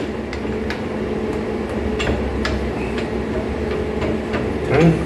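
Light metal taps and clicks at a lathe chuck, about two a second and a little irregular, as a bar is knocked through the chuck jaws into the spindle bore. A steady low hum runs under them.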